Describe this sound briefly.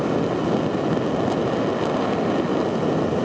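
Steady roar of a 75-tonne-class kerosene and liquid-oxygen rocket engine in a long static-fire test, an even rushing rumble with no breaks.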